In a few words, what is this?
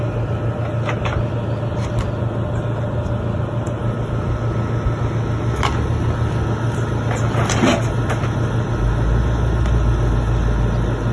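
machine hum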